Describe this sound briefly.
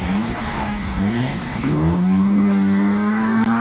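Rally cars on a gravel stage, one after another, their engines revving hard. The pitch climbs and drops sharply over and over with gear changes and lifts for corners. The sound comes in three passes, each breaking off abruptly.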